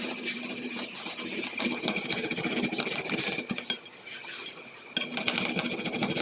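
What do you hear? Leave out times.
Soft, wet rasping of a boiled beetroot rubbed in quick strokes across a flat handheld metal grater.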